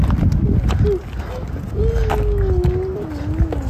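Jogging stroller wheels rolling over asphalt, with scattered footsteps and clicks and some wind rumble. From about halfway through, a single long drawn-out vocal sound, slowly falling in pitch.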